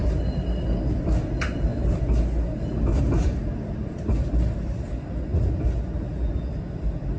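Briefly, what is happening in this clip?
Inside a TTC Flexity streetcar.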